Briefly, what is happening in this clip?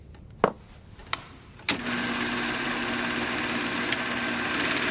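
A few sharp clicks.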